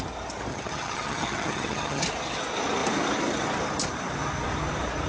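Diesel tractor-trailer rolling slowly, its engine running under a low, steady rumble of road noise, with a few short sharp clicks.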